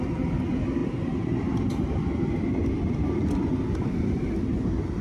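A train passing: a loud, steady rumble with faint whining tones above it.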